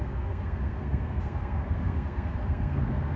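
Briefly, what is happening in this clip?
A steady low rumble of outdoor background noise with a faint steady hum above it, and no distinct events.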